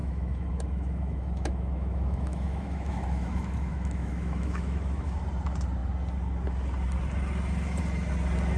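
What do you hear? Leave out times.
Small supercharged engine of a 1988 Mitsubishi Minicab kei truck idling steadily.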